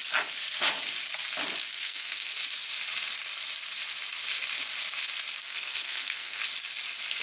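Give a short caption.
Meat and sliced onions sizzling steadily in an oiled non-stick frying pan on a gas burner, with a few soft knocks now and then.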